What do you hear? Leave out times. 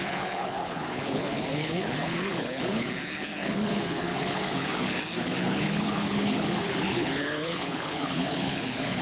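Several small two-stroke kids' motocross bikes revving at once, their engine notes rising and falling over one another as they race on the dirt track.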